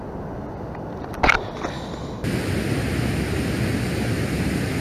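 One sharp knock about one and a half seconds in, over a faint background. About a second later the sound switches abruptly to a steady outdoor hiss of wind and water at the shore.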